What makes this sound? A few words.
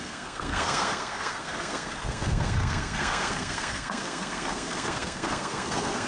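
wind noise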